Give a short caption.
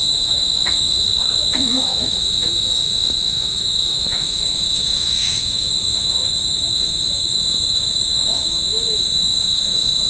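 Night-time crickets trilling in a steady, unbroken high drone.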